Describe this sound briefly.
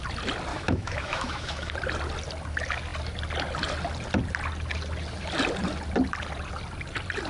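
Kayak paddle strokes in calm water: the blade dipping and dripping, with small splashes, knocks and trickles throughout over a low rumble.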